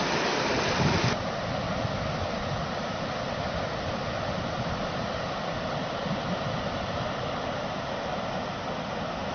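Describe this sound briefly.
Shallow river rapids: water rushing and splashing over rocks in a steady rush.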